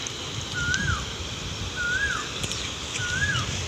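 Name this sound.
bird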